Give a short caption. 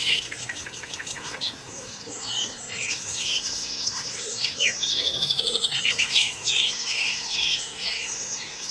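Several small songbirds chirping and singing in overlapping high, twittering phrases.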